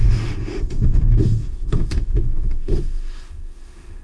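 Handling noise: a low rumble with scattered light clicks and knocks as a beam-type torque wrench turns the crankshaft in its main bearings, dying away about three seconds in.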